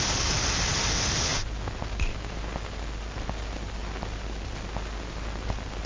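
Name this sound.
pressure cooker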